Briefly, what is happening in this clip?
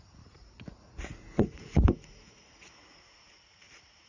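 Footsteps on a wooden deck with a few sharp knocks.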